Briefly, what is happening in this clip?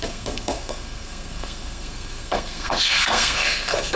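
Handling of a large hardcover picture book: a quick run of light clicks and taps.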